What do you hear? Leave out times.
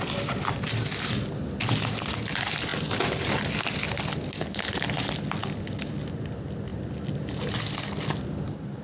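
Tissue paper and clear plastic wrapping crinkling and rustling as they are handled and pulled off a belt.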